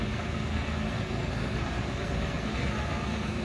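Kubota compact tractor's diesel engine idling steadily.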